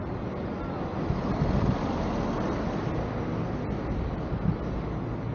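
Steady outdoor street noise: a low rumble of traffic, swelling a little around one and a half seconds in.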